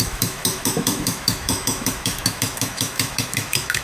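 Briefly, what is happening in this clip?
A fork beating eggs in a ceramic bowl.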